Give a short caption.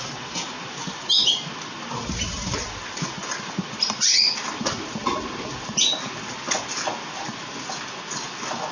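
Young canaries giving scattered short, high chirps, most sweeping downward in pitch.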